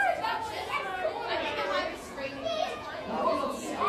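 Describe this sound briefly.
Children's voices chattering and calling out excitedly, overlapping with other visitors' talk, with the echo of a large indoor hall.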